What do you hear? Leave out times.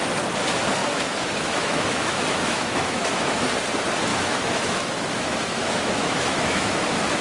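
Continuous splashing of several swimmers racing front crawl, a steady loud wash of water noise echoing in an indoor pool hall.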